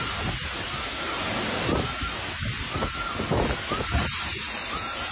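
Hurricane-force wind and heavy rain: a steady rushing noise with gusts that swell and ease, the wind buffeting the microphone.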